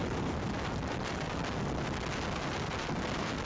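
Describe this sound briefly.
Robinson R44 helicopter in steady flight: loud, even rotor and engine noise, heard from inside the cabin with wind on the microphone.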